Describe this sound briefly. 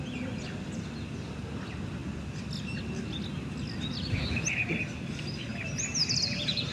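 Several birds chirping and calling over a steady low background noise.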